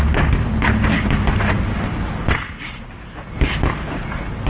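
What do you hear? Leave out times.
Gloved punches and kicks landing on a hanging heavy punching bag: sharp thuds in quick, irregular combinations with short pauses between them.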